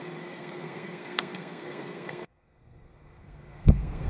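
Steady background hiss with a low, even hum that cuts off abruptly about halfway through, as at an edit. After a moment of near quiet, a single sharp knock near the end, then a louder low rumble.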